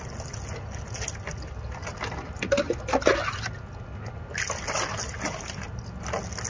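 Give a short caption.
Water poured from a plastic scoop over a small wet dog, trickling and splashing into a shallow plastic pool as shampoo is rinsed from its coat. The splashing comes in several uneven spells.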